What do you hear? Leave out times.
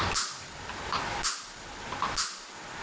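Side cutters snipping through wire mesh.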